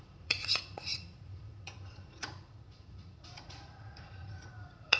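Metal spoon tapping and clinking against the plastic mixing bowl and the mixer's steel beaters as a sticky dollop of SP cake emulsifier is knocked off it: a few sharp taps, the loudest a little before the end.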